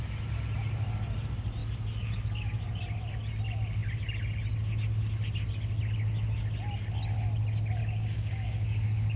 Hsiao Liouciou Island, Pingtung County - Birds singing
at the Heliport, Birds singing, Chicken sounds, Traffic Sound
Zoom H2n MS +XY